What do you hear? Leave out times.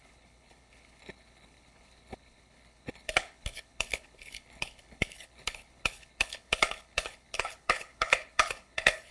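A spoon clinking and scraping against glass bowls in quick, irregular strokes as a wet pickled eggplant mixture is scooped from one bowl into another.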